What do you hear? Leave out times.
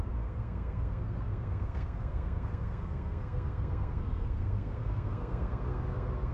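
Steady outdoor traffic rumble from nearby roads.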